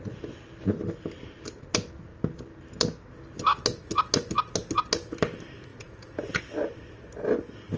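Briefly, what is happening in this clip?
A plastic action figure being handled: irregular clicks and knocks as it is turned over and its parts are moved.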